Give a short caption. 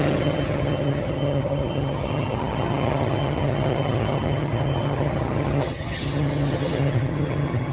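Transperth electric train standing at the platform with its onboard equipment running steadily.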